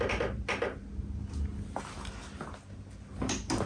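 A quick run of faint clicks in the first second, then a few scattered ticks and a couple more near the end, over a faint steady hum: switches and buttons being worked as a hi-fi amplifier is turned on.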